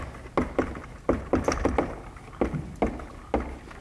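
Chalk writing on a blackboard: a string of short, irregular taps and scratches as the stick strikes and drags across the board.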